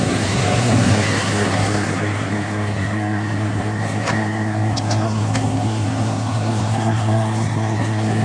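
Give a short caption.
Diesel engine of heavy construction machinery running steadily with a low hum.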